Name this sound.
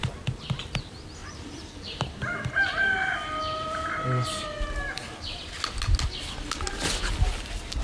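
bird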